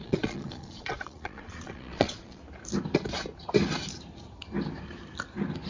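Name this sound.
chewing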